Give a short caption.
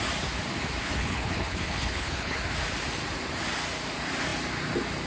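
Wind blowing outdoors, a steady rushing noise with slight swells.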